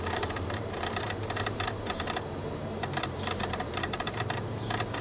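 Hands placing sliced mushrooms on a pizza: quick, irregular light clicks and rustles, several a second, with a low steady hum underneath.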